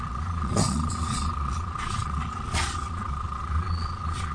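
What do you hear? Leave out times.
Greasy hands handling a rubber axle-joint boot and metal joint housing under a car: a few short clicks and rustling, squelching handling noises.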